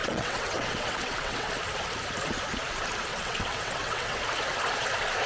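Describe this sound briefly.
Small brook trickling and burbling steadily between snow-covered banks.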